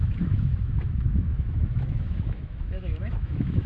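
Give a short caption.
Wind buffeting the microphone in a low, fluctuating rumble, with water slapping against the hull of a small open boat.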